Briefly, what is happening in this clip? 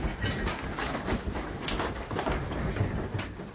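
Shelves and the objects on them rattling and clattering as a room shakes in a strong earthquake. Many irregular knocks ride over a steady low rumble.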